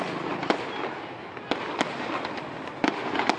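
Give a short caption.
Fireworks display: aerial shells bursting in the sky, a continuous run of many sharp bangs close together without a pause.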